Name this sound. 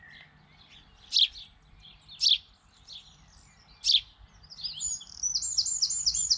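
bird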